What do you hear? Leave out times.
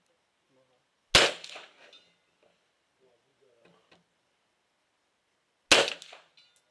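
Rifle fired close to the microphone in a string of about twenty single shots.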